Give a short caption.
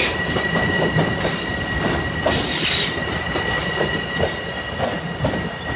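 A commuter train rolling through the junction trackwork with its wheels squealing.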